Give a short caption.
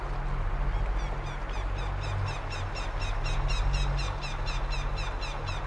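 Stream water running over rocks, a steady rushing under a low rumble.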